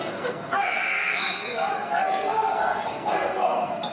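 Drawn-out shouted calls from the crowd and players over general chatter, ringing in a gymnasium, with a basketball bouncing on the hardwood floor. There are three long calls: one about a second in, one at about two seconds, and one at about three and a half seconds.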